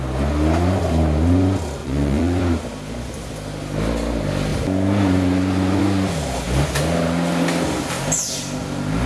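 Engine of a modified short-wheelbase off-road 4x4 revving in repeated surges under load as it climbs out of a rocky creek, then pulling at steadier high revs through the jungle trail.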